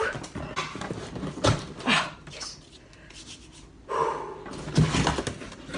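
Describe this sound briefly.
Cardboard shipping box being handled and opened: a series of short knocks, scrapes and flap rustles, with breathy exhales and a "whew" in between.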